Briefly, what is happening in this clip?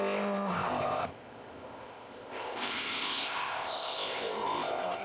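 BMW E36 320i STW race car's 2.0-litre naturally aspirated four-cylinder running at high revs as it passes, its pitch rising and falling several times as it accelerates and shifts. The sound cuts abruptly a few times between passes.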